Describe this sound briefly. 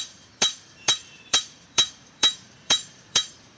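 Blacksmith's hand hammer striking a steel meat cleaver blade on an anvil, forging it.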